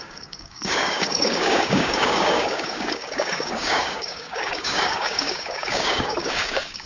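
Water splashing and churning in irregular bursts as a large hooked wels catfish thrashes at the surface while being landed.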